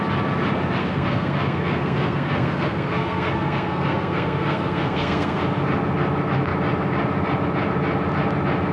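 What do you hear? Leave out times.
Whirlpool FSCR90425 front-loading washing machine on its 1000 rpm spin: the drum spins with a steady motor whine of several held tones over a rumble.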